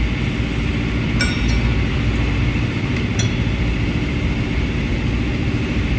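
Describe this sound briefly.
Steady low mechanical hum with a few sharp metallic clinks and knocks from hand tools on engine parts.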